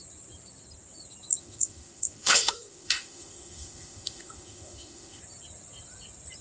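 A single shot from a Bocap Marauder PCP air rifle about two and a half seconds in: one sharp crack, with a fainter click about half a second later and a few faint ticks just before. A steady high-pitched insect drone underneath.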